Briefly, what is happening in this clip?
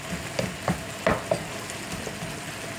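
Wooden spatula stirring and scraping a tomato and spice masala sizzling in a frying pan, with irregular sharp knocks of the spatula against the pan. The masala is being fried down until its water dries off.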